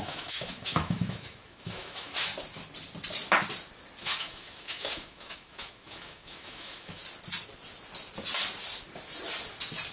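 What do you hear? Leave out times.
French bulldog making short, repeated noises over and over while it plays with tennis balls.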